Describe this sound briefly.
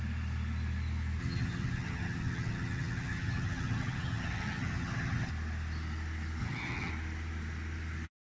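Mini excavator's diesel engine running steadily at a constant speed, a low drone.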